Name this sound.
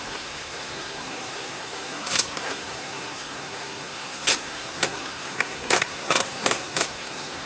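cleaver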